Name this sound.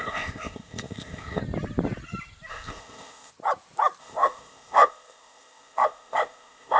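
dog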